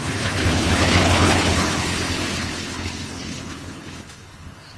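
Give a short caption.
A motor vehicle passing by.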